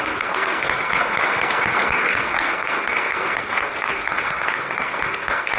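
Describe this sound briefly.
Applause from a small group.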